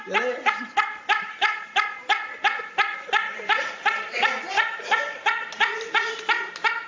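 A man laughing in a long, even run of short, high-pitched bursts, about three a second: a laugh that people liken to a hen's clucking.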